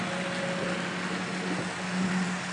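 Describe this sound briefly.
HO-scale model steam locomotives and log wagons running on the layout's track.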